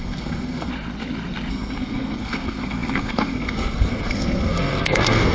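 Outboard boat motor idling with a steady low hum, under wind rumble on the microphone. A few sharp clicks come about five seconds in.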